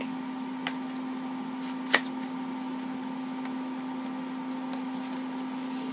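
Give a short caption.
Light rustling and tapping of thin white card as the iPhone 6's documentation folder is lifted out of its box and opened, with two sharp clicks.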